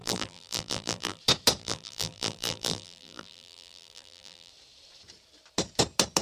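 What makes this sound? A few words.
hammer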